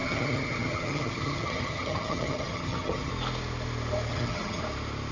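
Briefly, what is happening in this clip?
Motorcycle engine under way, heard from the rider's camera with wind and road noise.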